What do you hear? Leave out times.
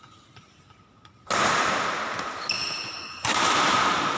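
Badminton rackets hitting a shuttlecock back and forth in a rally.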